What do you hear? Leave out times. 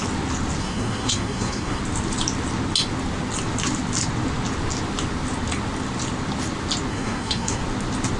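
Close-miked wet eating sounds from a person eating chicken curry by hand.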